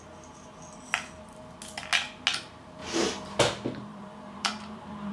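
Scattered sharp clicks and light knocks of whole black peppercorns and garlic cloves dropping into a stainless steel pot, the loudest knock a little under three and a half seconds in.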